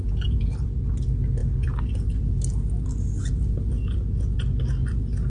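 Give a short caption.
Close-up chewing and mouth sounds with irregular small clicks and smacks, along with a plastic fork scraping and tapping in a paperboard takeout box, over a steady low hum.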